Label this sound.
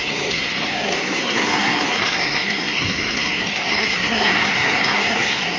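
vacuum cleaner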